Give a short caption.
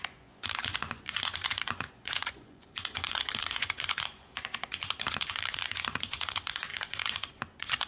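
Typing on a GEON F1-88 raw-aluminium mechanical keyboard with lubed JWK ALS linear switches (nylon housings, POM stem), PBT keycaps and an FR-4 plate.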